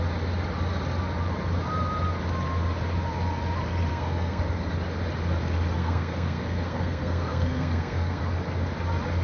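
Syan 998 combine harvester running steadily while cutting and threshing wheat: a constant, loud, low engine drone with the clatter of the machinery over it.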